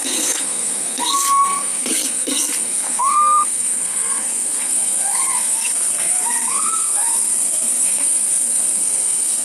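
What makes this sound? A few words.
ladle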